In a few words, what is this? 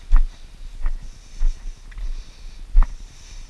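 footsteps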